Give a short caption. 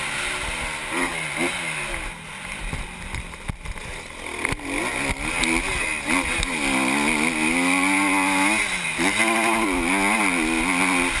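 Honda CRF250R motocross bike's single-cylinder four-stroke engine, heard from the rider's helmet, revving up and down repeatedly as the throttle is opened and shut, with short drops in pitch between pulls.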